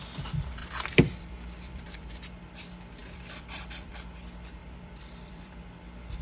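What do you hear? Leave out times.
Small scissors cutting through paper, with paper being handled and rustled.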